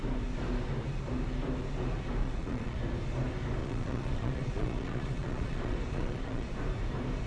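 Narrow-gauge steam train of the Walt Disney World Railroad running along the track, heard from aboard a passenger car: a steady rumble of wheels on rails.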